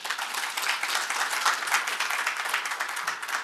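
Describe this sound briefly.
Audience applauding.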